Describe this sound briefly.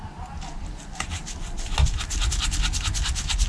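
A precision pentalobe screwdriver turning a tiny pentalobe screw into the bottom edge of an iPhone SE (2nd gen): a fast run of fine scratchy clicks from the bit in the screw head.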